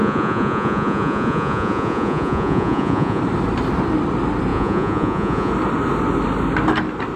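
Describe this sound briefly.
JCB 3DX backhoe loader's diesel engine running steadily under working load, with a steady high whine over it as the backhoe arm digs into the soil.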